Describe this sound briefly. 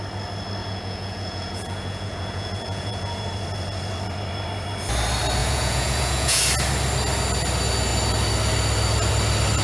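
WDP4D diesel locomotive hauling a passenger train past.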